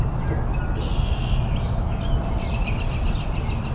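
Small birds chirping in quick, evenly repeated notes, over a steady low rumble.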